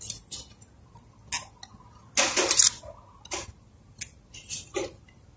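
Steel feeler gauge clicking and scraping against the camshaft and valve gear as it is worked in to check valve clearance. The light metallic clicks are irregular, with a couple of short scrapes about one and a half to two and a half seconds in.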